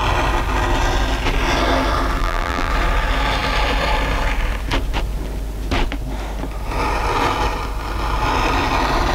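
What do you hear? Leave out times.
Linocut gouge pushed through a linoleum block in long carving strokes.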